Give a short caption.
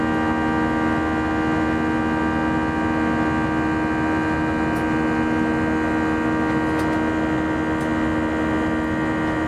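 Airbus A319's CFM56 turbofan engines in flight, heard inside the cabin near the wing: a steady drone made of several held tones over a rushing noise, the strongest a low hum.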